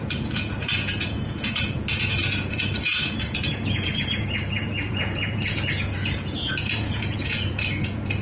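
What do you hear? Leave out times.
Painted steel microwave wall-mount brackets being handled and adjusted.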